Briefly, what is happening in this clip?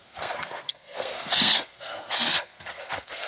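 Clothing and gear being handled: a string of short scuffs and crackles.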